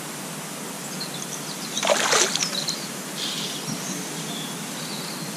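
A hooked common carp splashing at the surface close in, one short splash about two seconds in that is the loudest sound, over faint outdoor background.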